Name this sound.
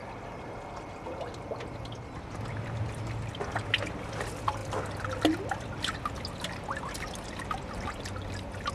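water trickle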